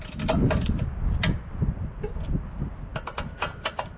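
Small metal clinks and clicks of hand tools and bolts being handled on a metal workbench, with a quick run of clicks about three seconds in, over a low rumble.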